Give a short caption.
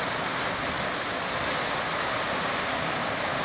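Waterfall pouring into a churning whitewater pool: a steady, even rush of falling water.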